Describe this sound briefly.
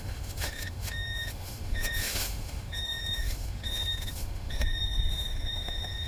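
Minelab Equinox 600 metal detector giving a high target tone.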